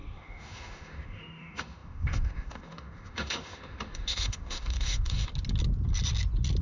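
Ratchet clicking as bolts are run in on a motorcycle engine-guard crosspiece, left snug rather than tightened. A few separate knocks of metal come first, then a long run of quick clicks from about halfway.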